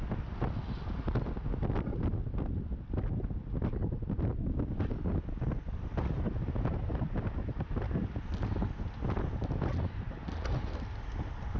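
Loud wind noise on the microphone of a bicycle-mounted action camera at racing speed, with many short clicks and knocks scattered through it.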